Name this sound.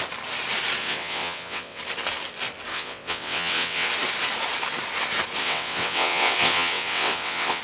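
plastic bag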